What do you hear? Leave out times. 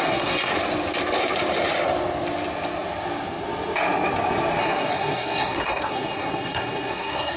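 Doosan crawler excavator's diesel engine running steadily while it digs gravel and swings it into a tipper truck.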